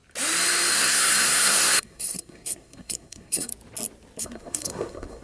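Cordless drill boring a hole through a sheet-metal body panel: one run of about a second and a half that spins up and cuts off suddenly. It is followed by a string of irregular sharp clicks as a hand driver turns in the mounting screws.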